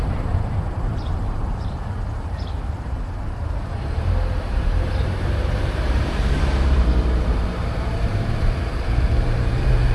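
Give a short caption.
Car driving on city streets: a steady low engine and road rumble.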